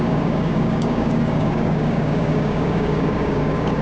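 Steady mechanical hum with a faint hiss, with a couple of faint light clicks.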